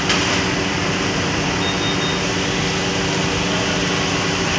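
Multi-head embroidery machines running with a steady mechanical hum, several low tones held evenly throughout.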